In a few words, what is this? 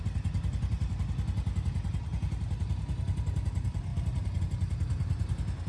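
ATV engine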